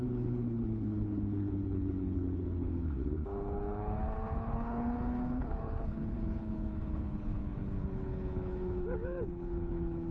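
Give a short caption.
Kawasaki ZX-6R inline-four engine running while under way, its pitch rising and falling with the throttle.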